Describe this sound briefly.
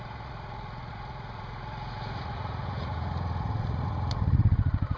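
Snow-covered portable generator running steadily.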